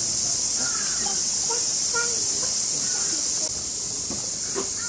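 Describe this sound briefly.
Steady high-pitched drone of a summer cicada chorus.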